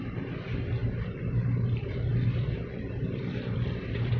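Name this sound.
ship engine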